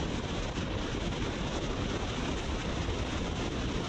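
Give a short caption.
Steady wind rush over the microphone of a BMW R nineT motorcycle riding at freeway speed, with engine and road noise mixed in beneath it.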